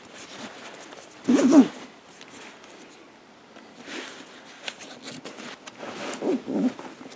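Nylon backpack straps being pulled through plastic strap keepers and a buckle, with fabric rustling. There is a short loud rasp about one and a half seconds in and another run of rasps near the end.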